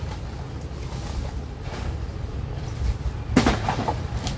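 Knocks and clatter from a mobile home's roof being torn off, with a burst of knocks about three and a half seconds in and one more just after, over a steady low rumble.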